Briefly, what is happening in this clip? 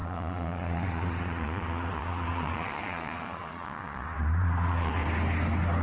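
Street traffic.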